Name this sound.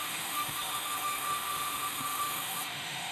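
bandsaw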